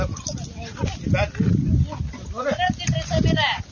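Several people talking at once in the open, with a higher-pitched voice, likely a child's, rising and falling near the end.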